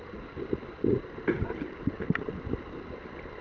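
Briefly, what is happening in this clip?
Underwater noise picked up by a submerged camera: a steady low rush of moving water. A few sharp clicks are scattered through it.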